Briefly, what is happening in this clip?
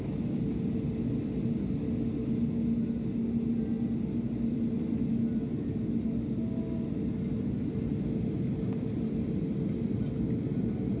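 Steady drone of a jet airliner's engines and air system heard inside the passenger cabin on the ground, with a constant low hum of two tones.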